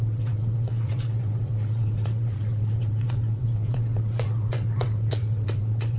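A steady low hum with faint, scattered clicks and ticks over it, the clicks coming closer together about four to five and a half seconds in.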